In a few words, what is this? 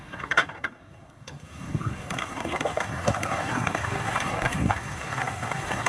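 stirring water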